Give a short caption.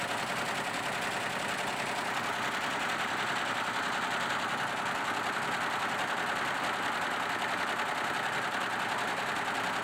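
Multi-needle computerized embroidery machine stitching, a fast, steady rattle of the needle bar.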